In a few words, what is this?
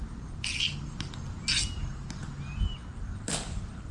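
footsteps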